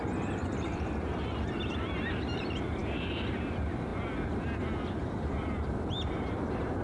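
Distant, steady rumble of a Qantas Airbus A330-300's jet engines as the airliner rolls out along the runway after touchdown, with small birds chirping over it.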